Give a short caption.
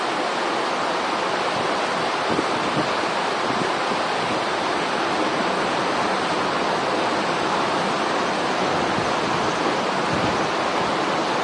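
A steady, even rushing noise with no distinct calls or knocks standing out.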